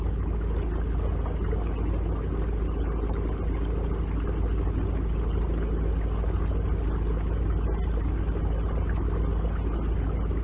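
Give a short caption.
Watersnake T24 electric trolling motor, a small 24 lb-thrust outboard, running at a steady speed with an even low hum, while water swishes along the kayak's hull.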